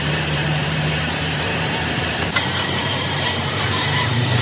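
Stick (arc) welding on a truck differential spider shaft: the steady crackle of the electrode arc laying build-up weld on the worn journal, over a low electrical hum.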